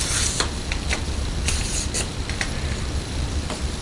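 A few light clicks and scrapes from an aluminium tripod tube being handled, over a steady low rumble.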